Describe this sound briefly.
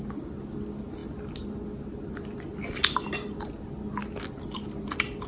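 A person chewing a mouthful of food close to the microphone: faint, irregular crunches and wet clicks.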